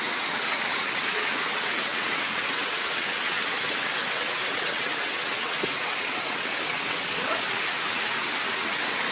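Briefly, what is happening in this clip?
Waterfall falling onto rocks.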